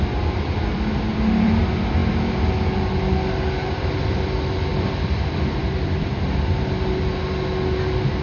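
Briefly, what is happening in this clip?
Seibu 2000 series electric train running, heard from inside the car: a steady rumble of wheels on rail under a traction-motor hum whose tones drift up and down.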